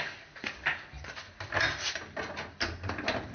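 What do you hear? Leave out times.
Knocks and thuds at a wooden door, about half a dozen sharp ones.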